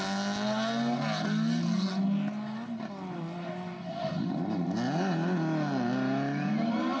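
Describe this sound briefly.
Rally cars, Lada saloons and a Mitsubishi Lancer Evolution, taken one after another, with their engines revving hard and dropping away again and again through gear changes and lifts as they slide through corners. Tyres squeal at times.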